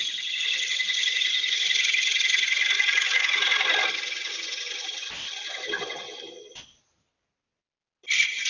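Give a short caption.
Turning tool cutting into a spinning cherry bowl on a wood lathe, in five cuts.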